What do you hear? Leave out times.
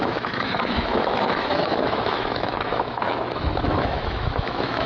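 Ice skates scraping and gliding on an outdoor rink, with frequent sharp clacks of hockey sticks hitting the puck and the ice.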